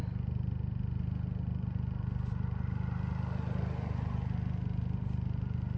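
Steady low drone of a car's engine and road noise heard inside the cabin.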